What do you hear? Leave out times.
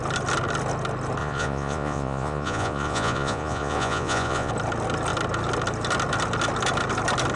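ATV engine running steadily at low revs on a downhill trail ride.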